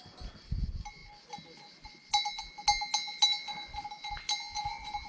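Bells worn by a herd of goats clanking and ringing, sparse at first, then busier and louder from about halfway through. A brief low rumble about half a second in.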